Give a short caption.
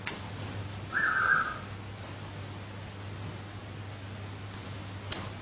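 A few faint, sharp, isolated clicks from fingers handling rubber loom bands, over a low steady hum.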